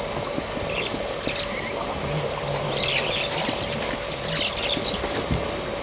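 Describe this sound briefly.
Steady high-pitched insect drone, like crickets or cicadas, with a few faint short chirps scattered through it and a couple of soft low thumps late on.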